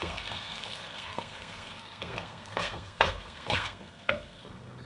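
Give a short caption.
Ground beef sizzling in a small cold-handle skillet while a spoon stirs it, with sharp metal clicks of the utensil against the pan.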